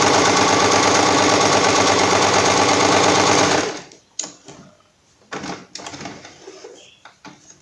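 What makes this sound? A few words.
sewing machine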